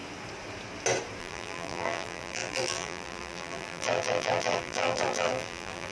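Metal wire-mesh skimmer tapping against a pan while part-cooked basmati rice is spread in a layer: a single clink, a pair about a second and a half later, then a quick run of about eight clinks.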